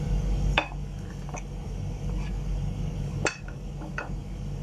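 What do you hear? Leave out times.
Scattered light clicks and clinks, about ten of them, as a plastic scoop knocks against plastic puto molds on a metal steamer tray while batter is poured in. A steady low hum runs underneath.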